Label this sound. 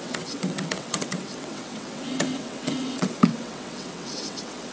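typing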